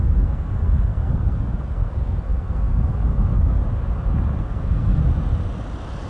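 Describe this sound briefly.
Low rumble of an Emirates Boeing 777-300ER's GE90-115B turbofans as it climbs away after take-off, with wind noise on the microphone.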